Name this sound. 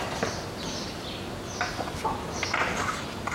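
handling clicks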